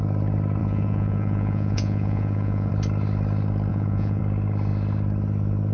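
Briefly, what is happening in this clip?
A machine running steadily, giving a deep, even drone.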